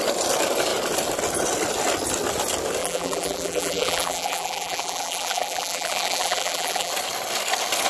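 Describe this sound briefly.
Steady rumble of longboard wheels rolling over an asphalt path.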